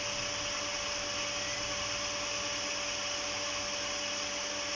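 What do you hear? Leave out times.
Electric motor of a Toom garden pump (house water automat) running with a steady hum and whine.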